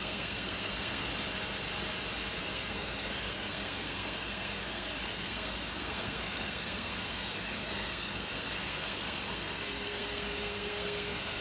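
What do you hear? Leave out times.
2006 Hurco VMX50 vertical machining center powered up and running with a steady whir.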